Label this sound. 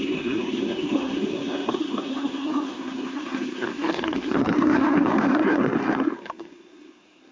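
water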